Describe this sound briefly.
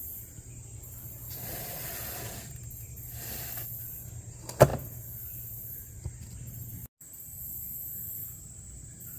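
Steady low hum with a faint, high pulsing chirping, like insects, throughout.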